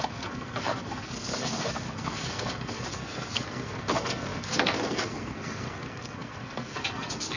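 A fishing boat's engine running steadily under wind and sea noise, with scattered knocks and a louder noisy surge about four and a half seconds in.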